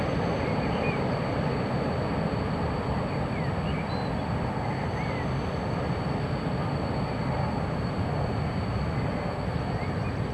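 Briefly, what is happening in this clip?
Long freight train rolling slowly through a railway yard: a steady wheel-and-wagon rumble that slowly fades.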